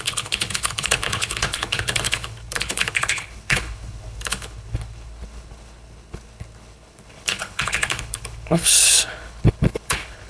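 Typing on a computer keyboard in quick runs of keystrokes, with one harder key strike about four seconds in and a few quiet seconds before the typing picks up again. There is a short hiss near the end.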